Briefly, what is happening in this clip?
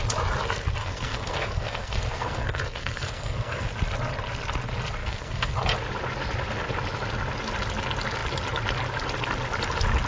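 Wet stirring of shredded cabbage and pork in a large aluminium pot with a wooden spoon, a loud sloshing, sizzling mass.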